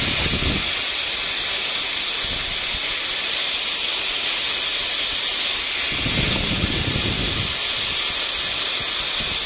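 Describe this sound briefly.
Bench grinder running with a steady high whine while the steel jaw tips of wire-cutting pliers are ground against the wheel.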